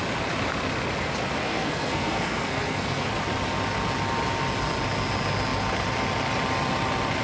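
Steady rush of stream water pouring over a low rock-and-bamboo weir.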